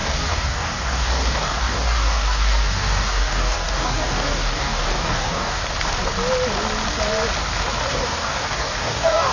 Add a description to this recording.
fountain in front of the university building